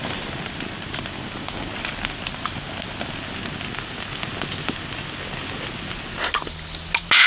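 Open wood fire crackling under goat meat roasting on a spit, a steady hiss with scattered sharp pops. A loud short burst comes just before the end.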